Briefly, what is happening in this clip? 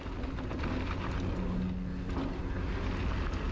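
Wind buffeting an action-camera microphone during a fast downhill mountain-bike descent on a dirt and gravel trail. Tyres run over the loose surface, and the GT Fury downhill bike knocks and clatters over bumps.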